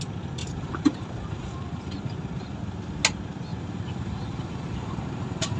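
Steady low hum with three short sharp clicks, the loudest about three seconds in.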